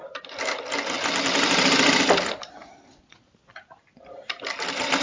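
Industrial sewing machine stitching a seam in two runs. The first run speeds up over about two seconds and stops about halfway through. The second run starts again near the end.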